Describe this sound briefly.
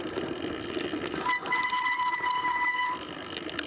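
Mountain bike riding down a snowy trail: a steady rush of tyre and wind noise, with frequent knocks and rattles from the bike over bumps. Several times, the brakes squeal briefly at one steady high pitch.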